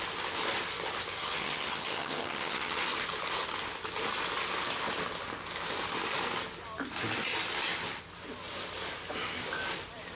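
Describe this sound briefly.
Plastic shopping bag and plastic wrapping rustling and crinkling steadily as items are handled and unwrapped.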